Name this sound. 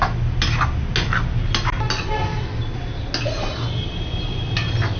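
spoon and pan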